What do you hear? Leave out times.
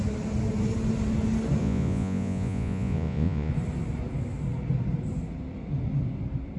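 Suburban electric train running on the rails.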